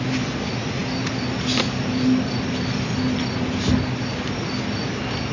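Two light clicks as a liquid-line filter drier is handled and fitted onto copper tubing, over a steady low hum and a faint high chirp repeating about twice a second.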